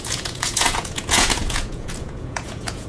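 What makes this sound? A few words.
foil wrapper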